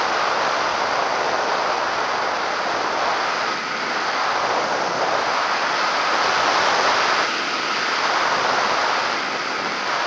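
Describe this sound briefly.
Wind rushing over the onboard camera of a model aircraft in flight: a steady hiss that swells and eases a little as the plane turns.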